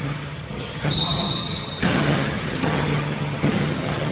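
Basketball being dribbled on the court, about one bounce a second, with a short high squeak about a second in.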